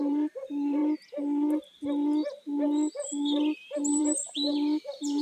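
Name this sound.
quail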